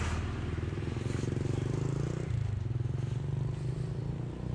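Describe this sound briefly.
Motorbikes and scooters passing one after another on a street, each one a brief swell of engine and tyre noise, over a steady low engine hum.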